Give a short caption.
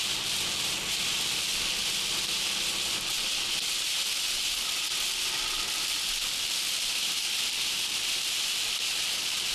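Heavy rain beating on a moving vehicle's windshield and roof, heard from inside the cab: a steady hiss full of small ticks from the drops.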